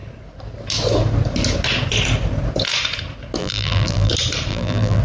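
Plastic LEGO bricks clicking and rattling under the hands as yellow bricks are pressed onto the model, starting about a second in with several sharp snaps.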